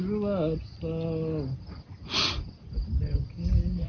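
A person's voice making long wordless held notes, each dropping in pitch at its end, followed by a short hiss about two and a half seconds in and softer low vocal sounds near the end.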